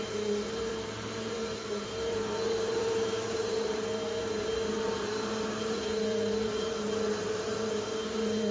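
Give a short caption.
Upright vacuum cleaner running steadily on carpet, its motor a constant hum under a rushing hiss.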